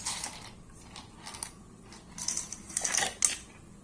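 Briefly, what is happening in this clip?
Dry penne pasta clattering as it is tipped from a small plate into a pan of soup, heard as a string of short rattles and clinks.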